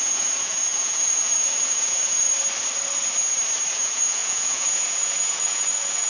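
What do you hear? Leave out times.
Electric ducted fans of a large RC Dornier Do 31 VTOL model, eleven EDFs in all, running together with a steady high whine.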